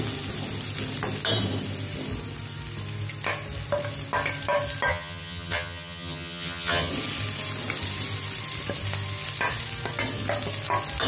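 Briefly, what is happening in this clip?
Sliced shallots and garlic sizzling in hot oil in a wok while being stir-fried, with a steady hiss and a wooden spatula scraping and knocking against the pan.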